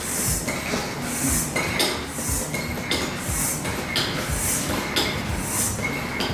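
Floor-type air pump worked in steady strokes about once a second, each stroke a brief high note and a hiss of air, pumping air into a sealed plastic bottle to build up pressure inside it.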